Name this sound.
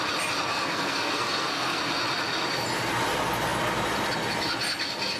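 lathe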